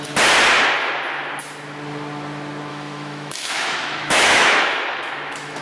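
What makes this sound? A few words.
rifle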